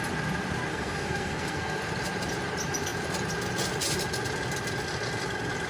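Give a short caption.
Electric drum-type drain-cleaning machine running steadily, its motor giving an even hum with a thin steady whine.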